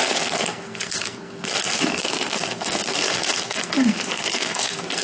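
Plastic Doritos chip bag crinkling as hands rummage in the opened bag and pull chips out, with a short lull about a second in.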